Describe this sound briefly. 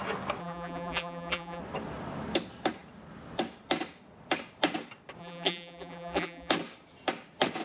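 A red hammer striking metal inside a Mercury Grand Marquis front door, a long run of sharp, irregular blows, knocking the window regulator loose.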